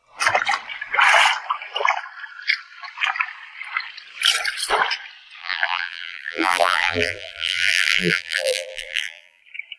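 Rubber boots wading through shallow seawater over rocks: irregular sloshing, squelching steps with a few dull thuds, stopping about eight and a half seconds in.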